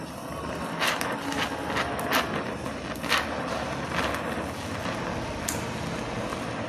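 Oxy-acetylene welding torch flame hissing steadily against a copper sheet, with scattered sharp crackles and pops, about eight of them.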